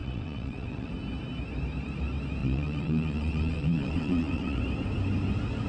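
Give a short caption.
Thameslink Class 700 (Siemens Desiro City) electric multiple units at low speed along a platform, with a steady high electric whine from the traction equipment over a low rumble.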